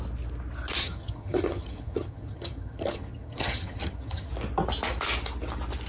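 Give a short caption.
Close-up eating sounds.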